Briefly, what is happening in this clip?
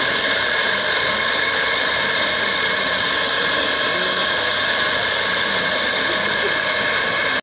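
Commercial doser-type coffee grinder running and grinding coffee beans: a steady motor whine over a grinding hiss.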